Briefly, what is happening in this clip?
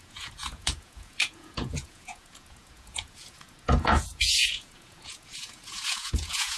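Satin ribbon rustling and small clicks as a ribbon bow is handled and shaped by hand.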